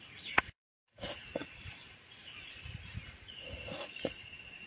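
An iron cleaver chopping raw chicken on a wooden board: a few sharp knocks of the blade striking the board, the loudest under a second in. Right after it the audio drops out to silence for a moment. A thin, steady high-pitched drone carries on behind.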